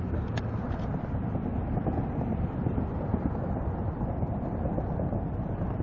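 Steady outdoor background noise, an even rumble and hiss, with a faint click about half a second in.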